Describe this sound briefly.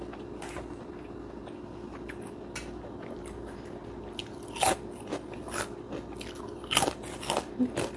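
A person chewing and biting food close to the microphone: soft chewing of fried noodles with scattered crisp bites.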